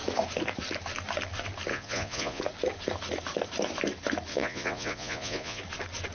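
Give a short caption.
Pit bull licking and smacking at the table surface close to the microphone for leftover scraps of its raw meal, a fast run of wet tongue clicks and mouth smacks.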